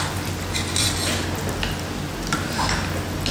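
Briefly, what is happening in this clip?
Scattered light clicks and taps of chopsticks against bowls and a steel hot-pot as noodles are picked up, with one sharper click late on.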